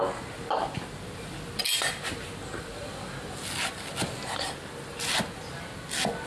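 Utensils and dishes clinking and knocking: about ten short, separate clinks spread over several seconds.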